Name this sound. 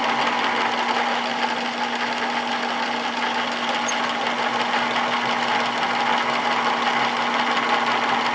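drill press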